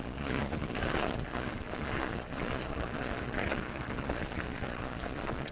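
Mountain bike descending fast on a dirt track: tyres rolling over loose dirt and the bike rattling with frequent knocks over bumps, under heavy wind on the camera's microphone.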